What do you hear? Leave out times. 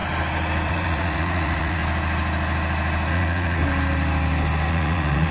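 Diesel engine of a Liebherr 734 crawler bulldozer running steadily while the machine is bogged in mud.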